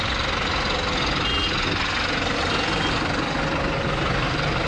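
New Holland TD100D tractor's diesel engine idling steadily.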